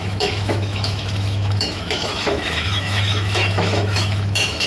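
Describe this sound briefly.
A steel ladle stirring and scraping in a stainless steel pot of cooking masala, with repeated metal clicks and clinks, as gram-flour batter is poured in and mixed, the masala sizzling faintly underneath.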